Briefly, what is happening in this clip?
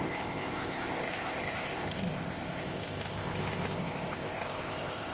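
Steady mixed engine noise of a slow vehicle procession: fire engines, motorcycles and a semi truck with a flatbed trailer rolling past close by.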